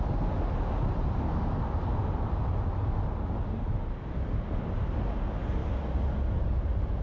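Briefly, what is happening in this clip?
A car driving along a road: steady engine, tyre and wind noise.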